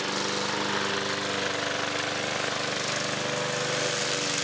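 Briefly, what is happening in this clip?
Walk-behind rotary lawn mower's small single-cylinder engine running steadily at a constant speed while the mower stands in place. The engine had been run on dish soap in place of oil and is blowing heavy smoke, which the owner assumes is soap working back through and burning off.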